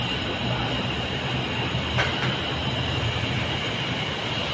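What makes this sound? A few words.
machinery hum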